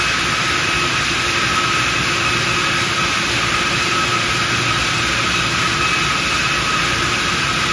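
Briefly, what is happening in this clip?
Stone core-drilling machine (YHQJ-2000/2500) running, its large diamond core bit spinning and cutting into a white stone block under a water spray: a steady high whine over an even hiss.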